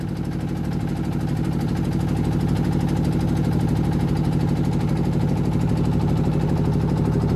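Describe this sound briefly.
A small wooden fishing boat's inboard engine running at a steady pace, with an even, rapid pulsing drone.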